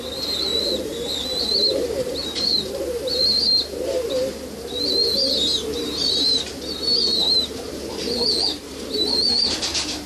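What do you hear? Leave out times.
Domestic pigeons cooing continuously.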